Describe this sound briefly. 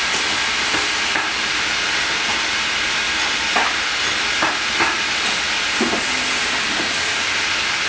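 Leather boot being worked with shop tools.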